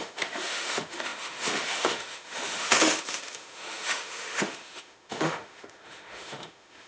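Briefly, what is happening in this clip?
A cardboard shipping carton being handled and unpacked: flaps knocking and scraping, with rubbing and crinkling of foam and plastic packing as panels are slid out.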